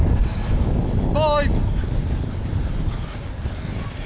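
Wind buffeting the microphone, a low rumble that is heaviest in the first half second and then eases off. A short, high shouted call comes about one and a half seconds in.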